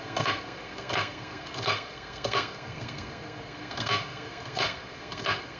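Kitchen knife chopping a celery stalk on a plastic cutting board: about eight crisp chops, each knocking against the board, roughly two-thirds of a second apart with a short pause midway.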